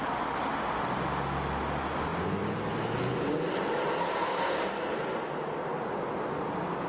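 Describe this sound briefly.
Mercedes C63 AMG's 6.2-litre V8 revved repeatedly in a tunnel.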